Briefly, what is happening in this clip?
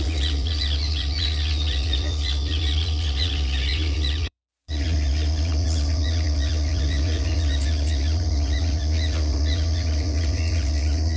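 Outdoor pond-side ambience: insects chirring steadily under a constant low hum.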